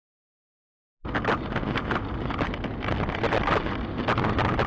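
Silence, then about a second in, loud, distorted road and wind noise from inside a moving car, picked up by a dashcam microphone, starts abruptly.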